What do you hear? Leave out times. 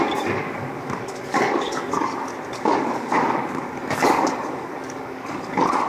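Tennis rally.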